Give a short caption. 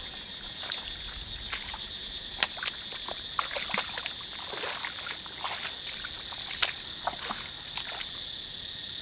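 Scattered wet splashes and squelches of hands and feet working through shallow, muddy paddy water, over a steady high-pitched chorus of small calling animals.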